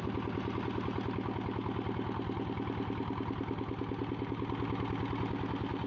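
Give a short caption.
Single-cylinder 'dompeng' diesel engine of a generator set running steadily, belt-driving the generator, with a rapid, even knock of firing strokes.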